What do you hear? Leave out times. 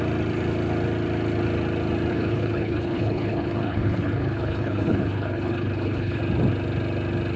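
Motorcycle engine running steadily under way.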